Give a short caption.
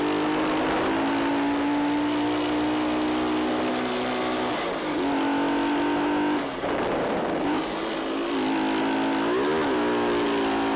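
Motorcycle engine and exhaust under way, revving up and falling back again and again as it is ridden through the gears.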